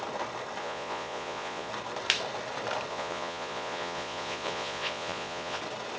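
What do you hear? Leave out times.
Water at a rolling boil in a stainless steel pot, a steady bubbling. A few light clicks and knocks as ingredients go in.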